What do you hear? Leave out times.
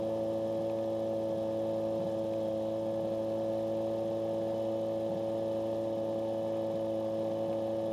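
North Wing Maverick 2 ultralight trike's rear-mounted engine and pusher propeller running steadily on the ground.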